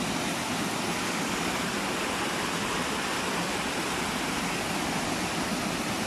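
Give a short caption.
Waterfall and rocky stream cascades rushing in a steady, even wash.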